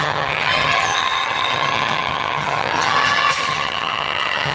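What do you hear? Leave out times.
Volleyball rally in a gymnasium: repeated thumps of the ball being hit, with players and spectators shouting and calling throughout, echoing in the hall.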